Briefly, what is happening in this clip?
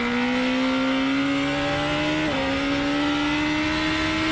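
Sport motorcycle engine heard onboard at track speed over heavy wind noise, its pitch sinking and climbing with the revs through the corners. Several quick jumps in pitch mark gear changes, including downshifts.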